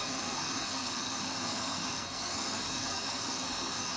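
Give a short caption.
FM hiss from a Rotel RX 304 receiver's tuner as the dial is turned between stations.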